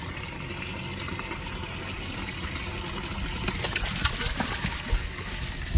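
Water splashing and churning in a boat's livewell as a hand reaches in and lifts out a bass, with a few heavy low thumps near the end.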